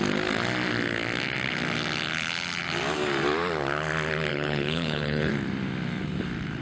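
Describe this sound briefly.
Several motocross dirt bikes running hard around the track, their engines revving up and down as they accelerate and back off, with the pitches of different bikes overlapping and rising and falling throughout.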